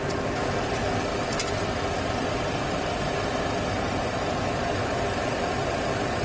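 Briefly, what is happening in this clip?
Steady cockpit noise in a Boeing 737 Classic during descent: a constant rush and hum of engines and airflow at an even level.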